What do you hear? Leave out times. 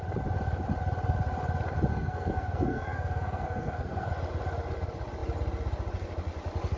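A motorcycle engine running steadily at low road speed, with wind rumbling on the microphone.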